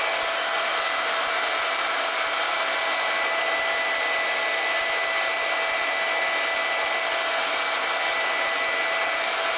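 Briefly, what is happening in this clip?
Handheld hair dryer running continuously at a constant setting: a steady rush of blown air with a thin, steady whine on top.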